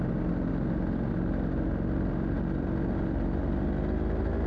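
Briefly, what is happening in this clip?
Paramotor engine and propeller running steadily in flight.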